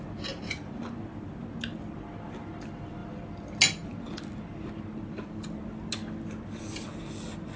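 Spoon and chopsticks clinking against a ceramic soup bowl and plate: a few scattered light clicks, with one sharper clink about four seconds in and a short rustle near the end.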